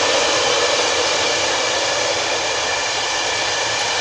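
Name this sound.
passenger train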